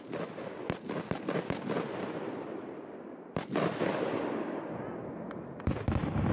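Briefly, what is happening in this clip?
A long string of handmade firecrackers on a fast fuse going off: rapid, irregular bangs that come in several bursts with brief lulls between them.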